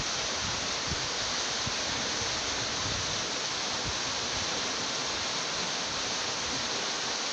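Steady rushing and splashing of water from the Merdven-Tubyu waterfall, streaming and dripping off the grotto's rock overhang into the pool below.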